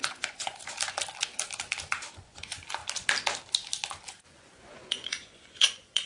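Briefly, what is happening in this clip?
Silicone spatula mixing eggs into creamed butter and sugar in a glass bowl: irregular scraping and stirring, with scattered sharp knocks and clinks against the glass.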